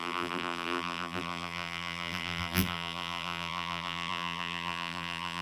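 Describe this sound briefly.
HO scale model train running along the track: a steady whirring, rattling hiss of the wheels and motor.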